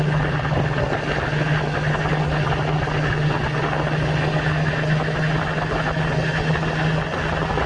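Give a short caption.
Snowmobile engine running steadily at cruising speed, heard from the rider's own sled, a constant low drone under a rush of noise.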